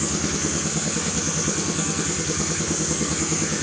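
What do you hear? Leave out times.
A small engine running steadily at idle, with a fine even pulsing.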